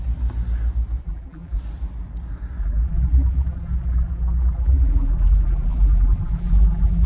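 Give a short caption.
2014 Ford F-150 pickup driving slowly, heard from inside the cab.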